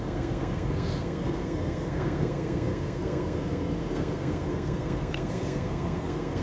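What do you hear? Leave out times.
Hotpoint Aquarius CDN7000 condenser tumble dryer running in its cool-down phase: the drum and fan make a steady low rumble with a faint constant hum, and a few light ticks sound now and then.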